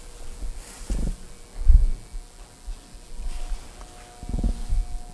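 Dull low thuds and knocks of a man walking about and handling a large cutout prop, the loudest about two seconds in and others around one and four and a half seconds in, over a faint steady hum.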